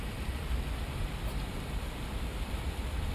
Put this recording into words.
Traffic Sound, Standing estuary, The sound of water, Angler, Running sound, Bicycle through, Environmental sounds, Binaural recordings